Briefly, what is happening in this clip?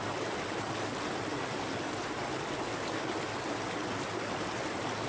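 Waterfall cascading into a river pool: a steady, even rush of water that does not change.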